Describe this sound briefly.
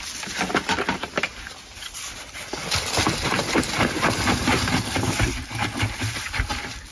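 Humus being tipped out of a plastic bucket onto the soil and spread by hand: irregular rustling and scraping with many small knocks and soft thuds of falling earth and the bucket.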